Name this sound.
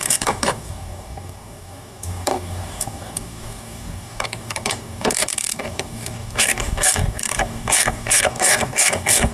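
ratchet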